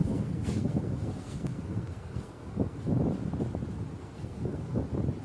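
Low, uneven rumble of wind or handling noise on the recording phone's microphone as the camera is moved in close.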